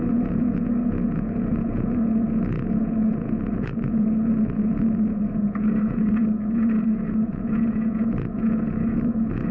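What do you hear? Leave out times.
Bicycle riding noise picked up by a bike-mounted camera: a steady droning hum that sinks a little in pitch as the bike slows, over a rushing road noise, with scattered short knocks.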